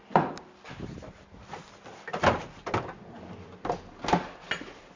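Scattered sharp knocks and clicks, about six in all, from a hand working a car door and from the handheld camera being moved about.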